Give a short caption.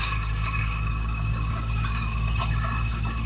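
Inside a vehicle's cabin while it drives in the rain: a steady engine hum and road noise, with light rattles and faint ticking of rain on the windshield.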